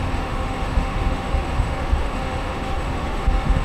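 Steady background hum and hiss with a few constant thin tones and some faint, irregular low bumps.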